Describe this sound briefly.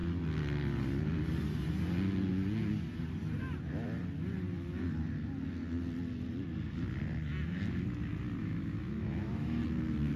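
Motocross dirt bike engines racing on the track, their pitch rising and falling over and over as the riders open and close the throttle through the course.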